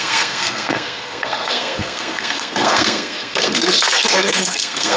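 Handling noises of things being grabbed and packed: knocks, rustles and small metal-and-glass clinks from objects picked out of a cluttered drawer. The loudest, densest clatter comes about three and a half seconds in.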